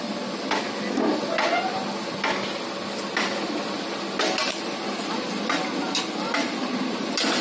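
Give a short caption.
Shovels and hoes scraping and knocking on a dump truck's bed as fill soil and stones are dug off it by hand.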